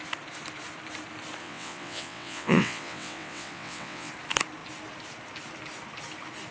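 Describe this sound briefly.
Hand trigger spray bottle spritzing acid onto a steel panel: scattered clicks of the trigger with a few short sprays, over a faint steady hum.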